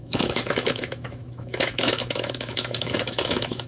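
Foil blind-bag packaging being torn open and handled, crinkling in dense, irregular crackles that start about a third of a second in.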